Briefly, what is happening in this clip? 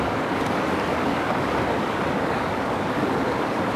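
Fast mountain river rushing over rocks.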